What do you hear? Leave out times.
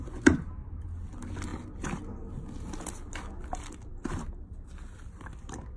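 Hands squeezing, pressing and kneading fluffy slime mixed with clear slime in a glass bowl: sticky squelches with irregular sharp pops and crackles.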